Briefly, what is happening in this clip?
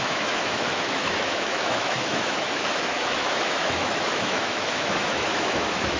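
Swimmers' front crawl arm strokes and kicks splashing through pool water, a steady continuous wash of noise.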